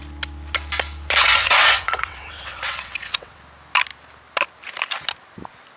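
A wooden baton knocking on the spine of a knife to split a small stick of firewood: a string of sharp, irregular knocks, with a louder crackling split about one and a half seconds in.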